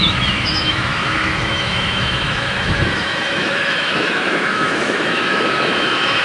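Gulfstream G600 business jet taxiing, its two rear-mounted Pratt & Whitney PW815GA turbofans running at low taxi power with a steady whine over a low rumble.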